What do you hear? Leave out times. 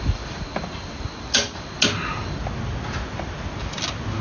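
Sharp metallic clicks from a click-type torque wrench and ratchet tightening diesel cylinder head bolts.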